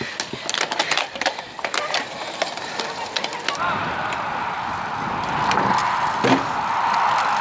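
A cyclocross bike rattling and clicking as it passes close over rough grass, with many sharp knocks in the first few seconds. After about four seconds the clicks thin out and a steady hum takes over.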